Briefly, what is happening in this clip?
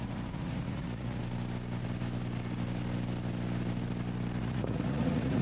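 Motor grader's diesel engine running steadily as the machine drives past, growing louder.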